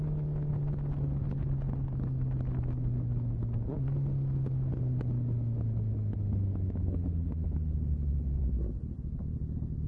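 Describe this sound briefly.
Suzuki Hayabusa sport bike's engine and exhaust under riding.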